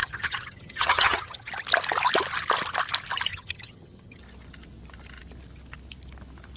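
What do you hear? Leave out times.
Water splashing and sloshing in several bursts.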